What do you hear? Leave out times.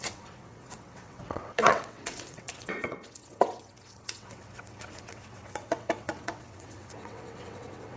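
Home-cooking sounds: a knife chopping quickly on a wooden chopping board.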